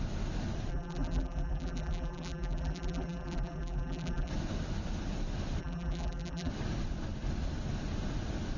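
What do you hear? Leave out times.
Steady rumble of a vehicle driving along a gravel road, heard from inside: engine, tyre and road noise, heaviest in the low end.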